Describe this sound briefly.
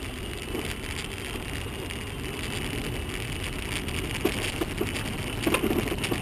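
A car on the move, heard from inside: a steady low rumble of engine and road noise.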